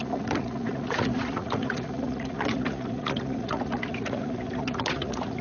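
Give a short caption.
Small waves lapping and slapping against a boat's hull in quick irregular splashes, over a low steady hum.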